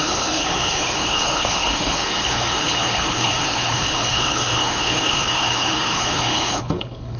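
Kitchen faucet running cold water into a stainless steel saucepan of potato pieces, topping it up so they are covered: a steady rush of water that is shut off suddenly about a second before the end.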